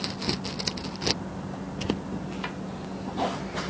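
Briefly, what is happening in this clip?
Scattered small clicks, taps and brief rustles over a steady low hum.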